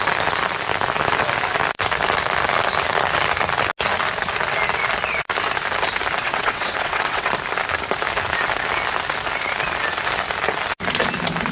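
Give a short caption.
Steady rain falling.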